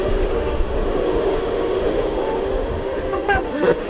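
Boosted electric skateboard rolling over asphalt: a steady rumble of wheels and motor with wind rushing on the microphone. A short bit of voice comes near the end.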